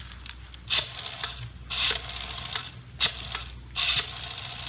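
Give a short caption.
Rotary telephone being dialed: seven digits one after another, each a short run of clicks as the dial turns and runs back.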